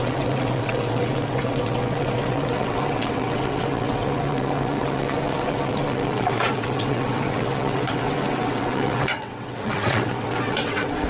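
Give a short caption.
Metal tongs clicking and knocking against a pan as pork pieces are handled.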